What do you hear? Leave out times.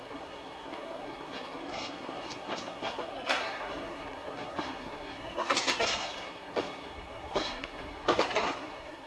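Road-rail hydraulic excavator towing small flat rail trailers along the track: a rumble of wheels on rail that grows louder.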